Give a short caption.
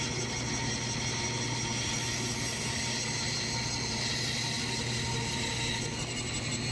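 Bandsaw running steadily with a constant hum and high whine as its blade cuts a thick glued-up wooden blank along a curved outline.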